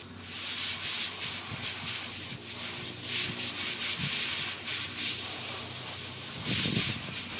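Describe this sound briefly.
Airbrush spraying paint onto a plastic scale-model Humvee body.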